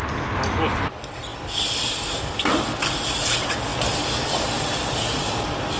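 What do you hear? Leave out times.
A BMX bike rolling over tiled paving: a steady hiss of tyre and street noise with a few sharp clicks.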